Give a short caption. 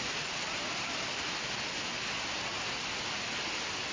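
Hailstorm: hailstones and rain falling hard on a concrete yard, a steady, even hiss with no single strikes standing out.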